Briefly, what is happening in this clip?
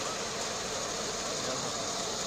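A walk-behind rice reaper's small engine runs steadily under load as the machine cuts standing paddy, growing gradually louder.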